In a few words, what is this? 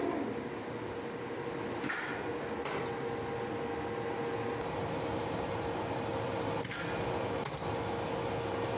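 elevator machine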